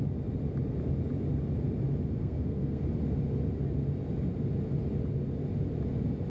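Steady low drone of an ATR 72-600's Pratt & Whitney PW127 turboprop engine and propeller, heard inside the cabin beside the engine during the descent to land.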